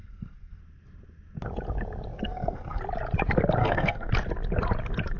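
Water heard through an underwater camera: faint at first, then from a sudden start about a second in, a steady rush of bubbling and sloshing with many small pops and clicks as a freediver in fins moves at the surface.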